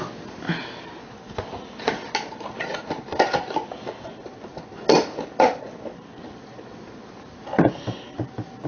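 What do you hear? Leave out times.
Packaging of a boxed model airliner being handled.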